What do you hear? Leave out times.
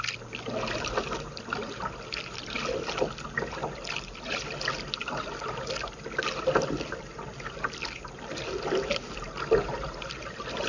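Kayak paddling on calm water: the paddle blades dip in stroke after stroke, and water trickles and drips off them.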